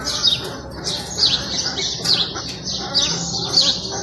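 Small birds chirping: a steady run of short, falling high-pitched chirps, two or three a second.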